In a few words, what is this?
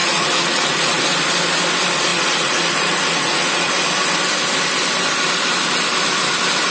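food processor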